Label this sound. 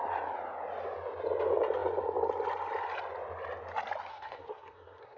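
water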